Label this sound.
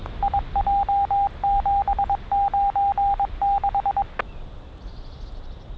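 radio tone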